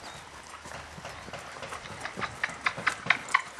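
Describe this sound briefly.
Hoofbeats of a Percheron–Appaloosa cross horse moving under a rider on sand footing, coming in clusters of soft knocks.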